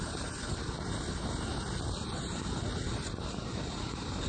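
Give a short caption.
Large band saw running steadily, its blade ripping a neem wood beam lengthwise, a low, even machine noise throughout.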